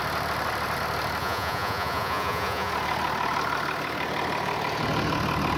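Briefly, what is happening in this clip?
Oliver 1850 tractor engine idling steadily.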